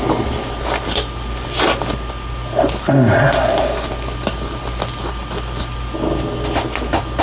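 Scattered light clicks and taps of trading cards in plastic holders being handled and laid on a table. A brief low vocal sound, like a hum or grunt, falls in pitch about three seconds in.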